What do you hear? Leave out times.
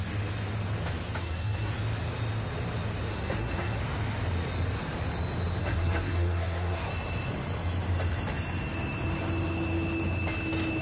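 Double-stack container freight cars rolling past across a steel girder bridge: a steady, heavy rumble of wheels on rail.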